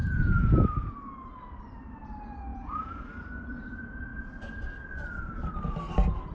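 Emergency vehicle siren on a slow wail: a single tone that falls slowly, sweeps quickly back up about three seconds in, holds, and falls slowly again. Low rumble on the microphone in the first second.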